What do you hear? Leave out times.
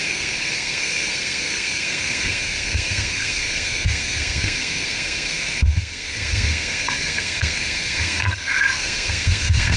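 Whitewater of a large rapid-waterfall pouring over rocks close by, a steady hissing rush of water.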